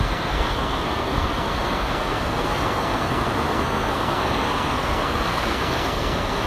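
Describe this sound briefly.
Ocean surf breaking and washing up the beach, a steady rush of waves.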